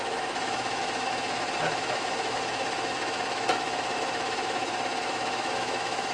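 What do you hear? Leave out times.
Steady whirring clatter of a home-movie film projector running, as heard during the film's transfer.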